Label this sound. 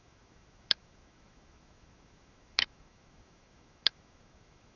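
computer mouse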